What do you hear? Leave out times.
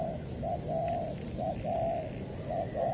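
Spotted dove cooing.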